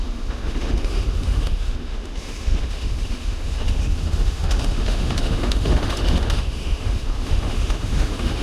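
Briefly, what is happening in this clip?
Santa Cruz Bronson mountain bike ridden fast down dirt singletrack: tyres rolling and crunching over dirt and rock, with scattered knocks and clatters as the bike goes over bumps, over a steady low rumble.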